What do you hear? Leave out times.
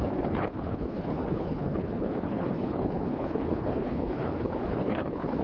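Airflow rushing over the microphone of a camera mounted on a flying model plane: a loud, steady, even rush of noise, broken by a few brief clicks.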